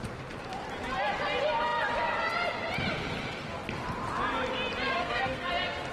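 Footballers shouting short calls to each other on the pitch, with a couple of sharp thuds of the ball being kicked.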